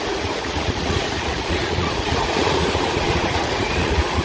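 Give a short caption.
Small sea waves breaking and washing up a sandy shore in a steady surf wash, with wind rumbling on the microphone and faint voices of bathers.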